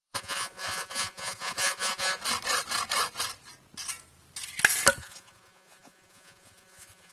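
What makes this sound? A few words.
hand saw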